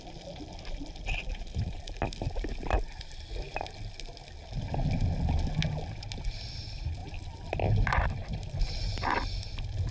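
Muffled underwater sound through a camera housing: water gurgling and sloshing with scattered knocks and clicks. There are two louder gurgling bursts, one a little after the middle and one near the end.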